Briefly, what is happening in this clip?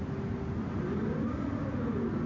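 Steady low rumble of a car ferry's engines and propellers as it comes in to the dock.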